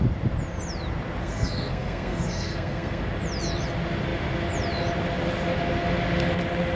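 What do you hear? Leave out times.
PKP Cargo EU07 electric locomotive hauling a freight train of open wagons as it approaches and passes.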